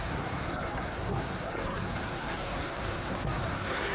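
Breaded turkey patties frying in hot oil in a pan, a faint steady sizzle with a few soft crackles and taps as more patties are laid in.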